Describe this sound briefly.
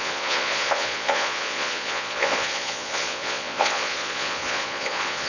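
Prawns, diced smoked beef and vegetables sizzling in a nonstick frying pan while being stirred with a wooden spatula, a steady frying hiss with the spatula clicking and scraping against the pan now and then.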